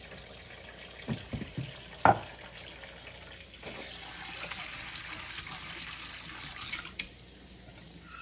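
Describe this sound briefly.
Kitchen tap running into a stainless steel sink as pet bowls are rinsed by hand, the water splashing over them. Three sharp knocks of the bowls come through the water.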